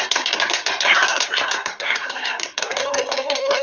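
Small group of people clapping their hands fast and steadily, with cheering voices over it and one voice holding a long note near the end.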